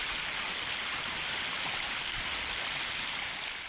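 Water rushing steadily through a narrow concrete channel, fading out near the end.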